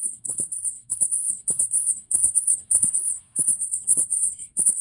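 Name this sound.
squeaky toy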